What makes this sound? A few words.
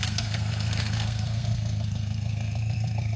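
car engine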